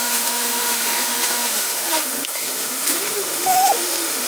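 A steady buzzing hum that stops about two seconds in, with a few light clinks of small metal alternator parts being handled on a workbench and some short wavering squeaks in the second half.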